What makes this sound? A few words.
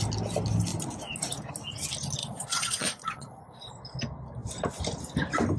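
chainsaw handling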